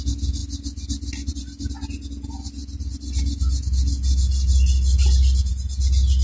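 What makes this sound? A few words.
crayon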